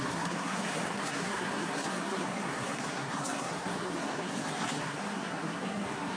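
Steady outdoor background noise: a low, even hum and hiss, with a few faint clicks about two, three and five seconds in.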